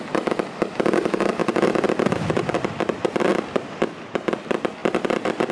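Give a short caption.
Strings of firecrackers hanging from a tethered balloon going off in a rapid, continuous crackle of bangs.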